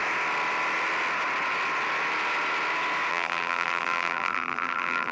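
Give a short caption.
Motorcycle engine running at a steady cruising speed on the road, with wind and road noise. Heard from a camera mounted low beside the front wheel.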